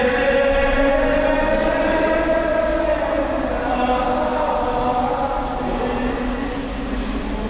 Inside the Church: a chorus, the smashing of the church door, people dropping coins for candles